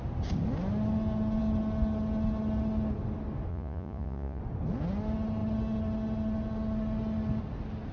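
Dark ambient drone track: a low rumbling bed of noise with two long, low horn-like tones, each sliding up in pitch at the start and then held for about two and a half seconds, the second coming about four seconds after the first.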